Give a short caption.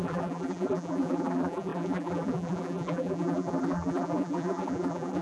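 Fireworks in a rapid-fire starmine barrage: many aerial shells bursting in quick succession, their bangs overlapping into a loud, continuous rumble like rolling thunder.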